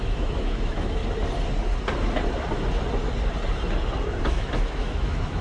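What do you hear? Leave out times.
Narrow-gauge forest railway train hauled by a DL-41 diesel locomotive, running steadily with a constant low rumble and irregular clicks of the wheels on the track.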